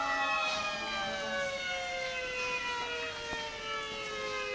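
Several violins bowing long sustained notes that slide slowly downward in pitch together, a siren-like glissando.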